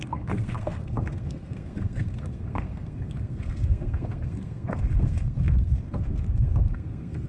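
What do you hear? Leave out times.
Wind buffeting the microphone in a low rumble, with water lapping against a plastic fishing kayak's hull and scattered light ticks and knocks.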